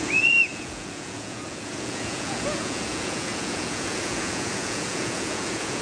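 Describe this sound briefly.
Steady rush of a waterfall pouring over rock.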